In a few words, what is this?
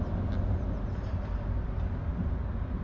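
tram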